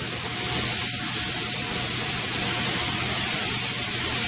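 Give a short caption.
Compressed-air spray gun with a siphon cup spraying finish: a loud hiss in a few short bursts with brief gaps.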